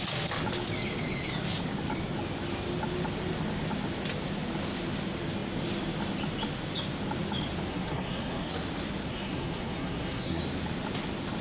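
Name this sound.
ambience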